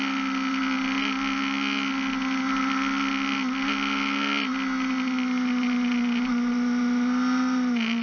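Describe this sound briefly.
2005 Yamaha R6's 600 cc inline-four engine running at high revs on a racetrack.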